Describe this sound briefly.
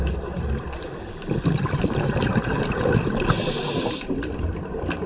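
Scuba diver breathing underwater through a regulator.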